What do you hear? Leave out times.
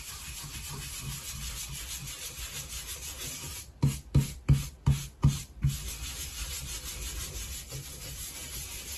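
A brush scrubbing wet pigment across a carved wooden printing block.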